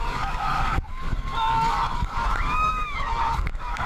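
Roller coaster riders screaming in long, rising-and-falling wails over a heavy rumble of wind buffeting the microphone as the car speeds along, with a few sharp knocks from the ride.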